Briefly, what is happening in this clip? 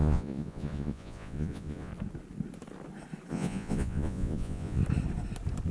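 Wind blowing across the microphone of an action camera.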